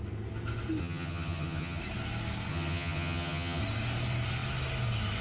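Car engine idling through its exhaust, getting louder about half a second in.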